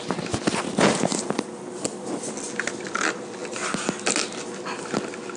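Irregular clicks, taps and scrapes of crayfish shells and claws against a thin clear plastic tray as the crayfish crawl and grapple and the tray is handled, with sharper loud clacks about half a second in and again about four seconds in.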